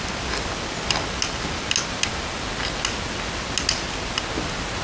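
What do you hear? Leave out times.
Wood fire crackling in a steel fire ring.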